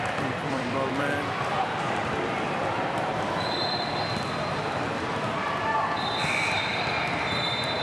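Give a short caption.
A basketball bouncing on a hardwood gym floor among the indistinct chatter of spectators and players.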